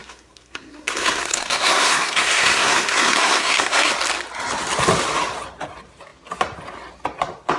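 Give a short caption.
Plastic cereal-box liner crinkling as it is pulled out and opened, and dry cereal pouring from it into a bowl with a crackling rattle.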